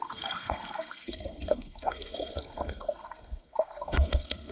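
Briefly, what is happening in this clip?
Shallow seawater heard underwater through a camera's waterproof housing: muffled, irregular sloshing and gurgling that swells and fades.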